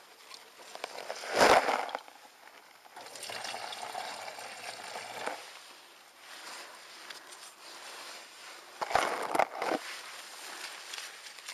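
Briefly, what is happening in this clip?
Water being scooped from a shallow peaty pool with a steel mug and poured into a plastic bottle: sloshing, splashing and pouring.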